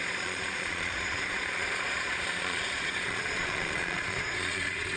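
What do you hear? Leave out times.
A helicopter flying in and hovering close by.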